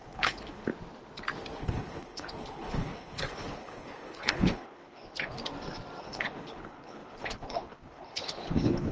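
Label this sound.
footsteps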